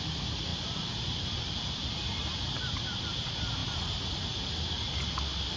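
A steady, high-pitched insect chorus drones on without a break, with a few faint short chirps about two and a half seconds in.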